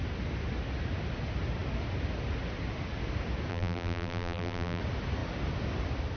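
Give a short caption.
Steady roar of Niagara Falls: tons of water pounding down at the Horseshoe Falls and the churning river below, a deep, continuous rush of noise.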